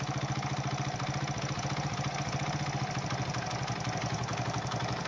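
Yamasaki moped's small horizontal single-cylinder four-stroke engine idling cold, a steady, even pulsing beat. The idle is ice-cold and may still need adjusting.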